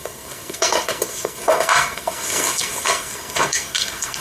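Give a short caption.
Clicks, taps and clatter of hard plastic and metal parts being handled as the spark plug cap and access cover are refitted on a Suzuki Address V100 scooter.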